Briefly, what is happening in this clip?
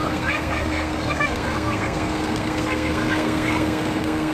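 Steady rushing spray of splash-pad water jets under a constant low hum, with faint voices calling in the distance now and then.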